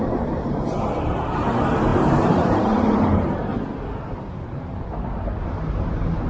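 Road traffic noise of a city street heard from a moving bicycle: a steady rush of passing vehicles that swells about one and a half to two and a half seconds in, then eases off.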